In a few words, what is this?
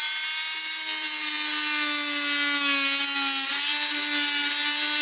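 oscillating multi-tool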